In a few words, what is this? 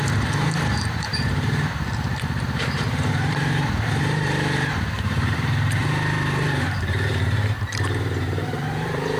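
motorcycle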